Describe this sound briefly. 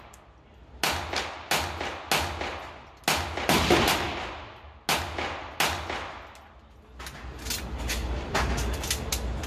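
Semi-automatic pistol firing a long, irregular string of shots, some in quick pairs, each shot ringing off the concrete walls of an indoor range.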